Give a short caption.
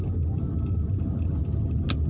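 Low, steady rumble of a car driving along a wet street, heard from inside the cabin.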